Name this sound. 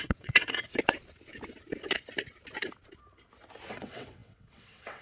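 hand tool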